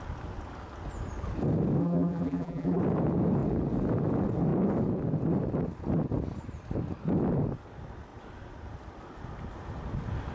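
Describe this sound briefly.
Wind buffeting the microphone of a bike-mounted camera while the mountain bike rolls along paved road, with a steady low rumble of tyre and road noise.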